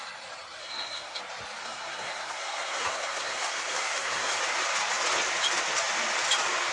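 A model railway train running on its track: the small motor's whir and the wheels' clatter over the rails grow louder about halfway through as the locomotive and its coaches come by close up.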